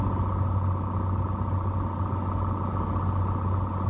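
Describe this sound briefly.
Cessna 182T's six-cylinder Lycoming piston engine and propeller droning steadily.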